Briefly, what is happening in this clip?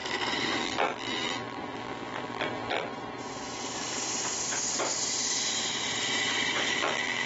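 A spinning wooden workpiece on a wood lathe being worked by hand: a rasping, hissing rub against the wood in three long passes, with a steady machine hum underneath and short ticks in the pauses between passes.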